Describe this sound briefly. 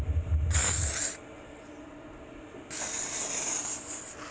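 Dry-steam cleaner wand hissing as steam is sprayed onto a car's hood.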